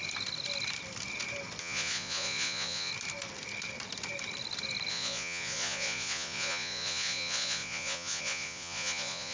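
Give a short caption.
Campfire crackling with irregular sharp pops. Under it runs a steady night chorus of chirps.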